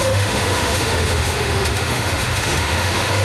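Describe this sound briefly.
Open canopied cart running along, heard from its seat.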